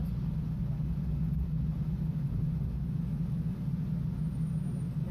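Steady low rumble inside a moving DART light-rail train car.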